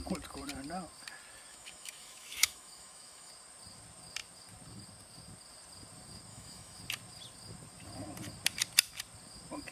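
Metallic clicks of a Zastava M57 pistol's slide being fitted back onto its frame: one sharp click about two and a half seconds in, a couple of single clicks, then a quick cluster of louder clicks near the end. Crickets trill steadily behind.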